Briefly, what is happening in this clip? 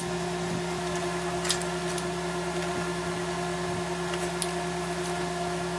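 Hands fitting plastic cooling-system parts and hoses into a car's engine bay: scattered clicks, snaps and knocks over a steady background hum.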